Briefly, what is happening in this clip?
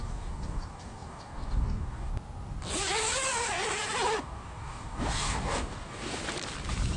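Naturehike Cloud Peak 2 tent's door zipper being pulled open from inside.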